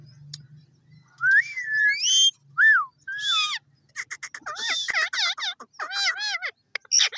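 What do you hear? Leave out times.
Ringneck parakeet whistling and chirping in quick rising and falling glides.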